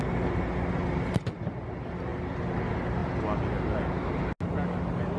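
A single sharp, loud thump about one and a half seconds in: a football being kicked. It sits over a steady low hum inside the air-supported practice dome, and the sound drops out for an instant near five seconds.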